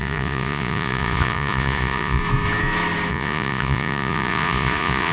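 Ski-Doo mountain snowmobile engine running at a steady, high pitch under throttle as the sled ploughs through deep powder.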